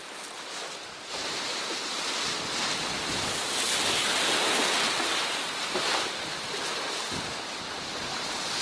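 Sea water rushing and splashing along a sailing catamaran's hull under way, with wind buffeting the microphone. The splashing is loudest about four to five seconds in.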